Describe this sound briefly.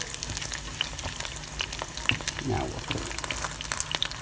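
An egg frying in hot oil in a nonstick pan: the oil sizzles steadily with a dense stream of small crackles and pops.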